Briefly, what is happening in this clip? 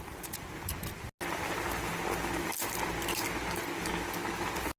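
Curry instant noodles boiling in a small electric cooker pot.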